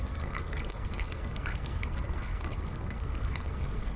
Utena, Lithuania, evening at pipe
6 December 2015